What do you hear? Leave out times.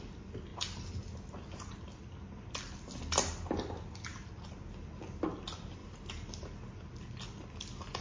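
Eating by hand: wet chewing and lip-smacking on mutton curry, chicken and biryani.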